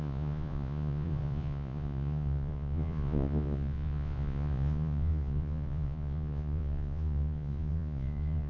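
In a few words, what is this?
engine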